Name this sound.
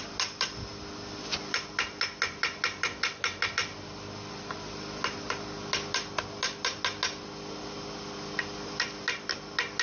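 metal tapping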